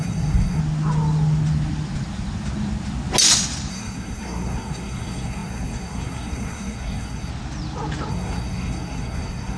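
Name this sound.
golf club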